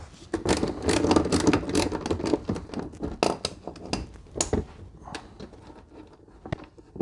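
Socket ratchet clicking in quick runs as a 10 mm bolt holding an underbody cover is undone. The clicks thin out to a few scattered ones about two thirds of the way through.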